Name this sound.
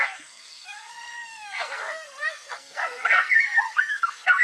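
dog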